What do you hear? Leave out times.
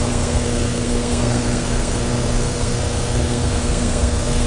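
Steady electrical mains hum with an even hiss beneath it, unchanging: the noise of an empty audio channel with no programme sound on it.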